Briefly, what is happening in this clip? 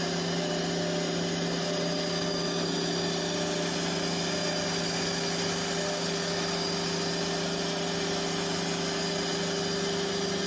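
CNC router cutting a board: its 4.5 kW HQD air-cooled spindle running at steady speed while the dust collector draws through the hose. A loud, steady hum with several held tones and a faint high whine, unchanged throughout.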